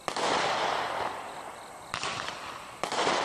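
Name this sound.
Roman candle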